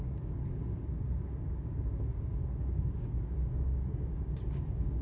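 Steady low rumble of a moving car's engine and tyres, heard from inside the cabin, with a brief hiss near the end.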